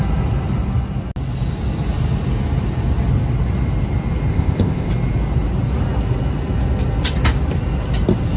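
Steady low rumble of a vehicle, with a brief dropout about a second in and a few short clicks near the end.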